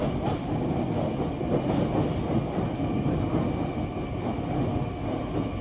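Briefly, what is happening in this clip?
Seoul Metro 2000-series subway train running on the rails, heard from inside the leading car: a steady rumble of wheels on track with rattling.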